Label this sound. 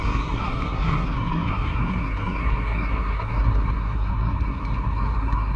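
motorcycle engine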